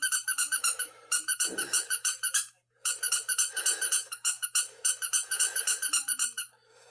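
A small handheld novelty toy making rapid, high-pitched squeaky chattering in five bursts with short gaps between them, standing in for a cat's voice.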